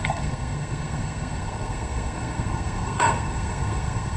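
Laboratory glassware clinking: a faint tap at the start, then one sharp, ringing glass clink about three seconds in, over a steady low room hum.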